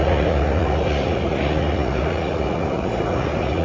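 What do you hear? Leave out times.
Steady low hum and rumble of background room noise, with no distinct events.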